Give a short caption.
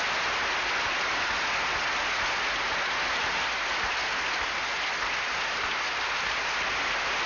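Large audience applauding, a dense, steady clapping that holds at one level throughout.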